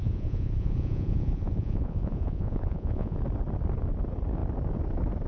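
Wind buffeting the microphone of a moving motorcycle, a steady low rumble with the engine running underneath.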